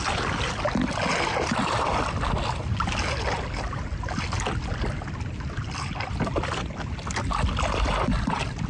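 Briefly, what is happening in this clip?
Water lapping and splashing against the hull of a small wooden outrigger canoe drifting on choppy sea, with a few sharp knocks on the boat.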